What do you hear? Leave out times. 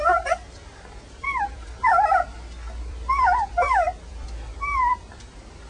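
Young Saluki puppies squeaking and whimpering again and again in short high calls while nursing.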